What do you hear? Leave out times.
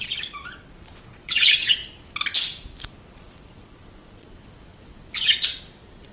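Pet budgerigars chirping: a string of short, sharp calls at irregular intervals, some coming in quick pairs and clusters.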